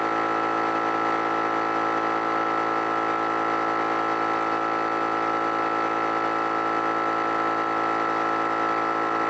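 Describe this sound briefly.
21-gallon Central Pneumatic air compressor running steadily, pumping up its tank as pressure climbs past 100 psi toward the newly raised pressure-switch cut-out of about 115 psi.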